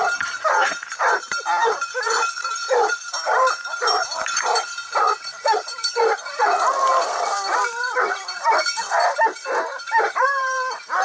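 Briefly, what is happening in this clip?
A pack of hunting hounds barking and baying at once, many voices overlapping, some calls drawn out into howls: the pack holding a bay on a freshly killed wild boar. A steady high ringing tone runs under the barking.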